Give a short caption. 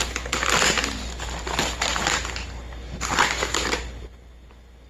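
Foil potato-chip bag crinkling as it is torn open and rummaged through, with chips crunching as they are eaten.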